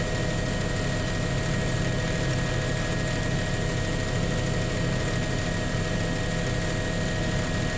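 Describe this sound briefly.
Steady helicopter engine and rotor noise: an unchanging drone with a couple of constant whining tones over it.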